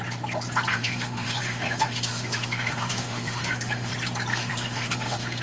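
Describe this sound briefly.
Background noise: a steady low electrical hum with faint, irregular ticks and crackles over it.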